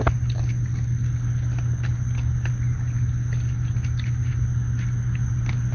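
A steady low hum with a thin, steady high tone above it, and scattered faint clicks and a brief rustle just after the start.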